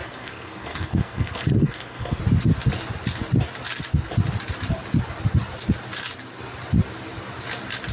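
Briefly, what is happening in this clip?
Layers of a QiYi M Pro 3x3 speedcube turned quickly by hand, making irregular plastic clicks and clacks.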